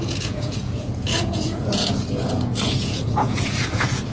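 Sheet of craft paper rustling and crinkling as hands fold and crease it: a series of short, faint rustles.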